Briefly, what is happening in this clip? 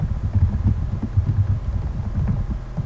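Typing on a computer keyboard: a continuous, irregular run of key taps.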